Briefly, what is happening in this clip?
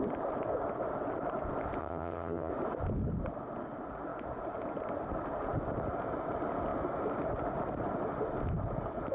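Muffled underwater noise picked up by a camera held below the surface: a steady dull rush with gurgling, broken by a few deep thumps.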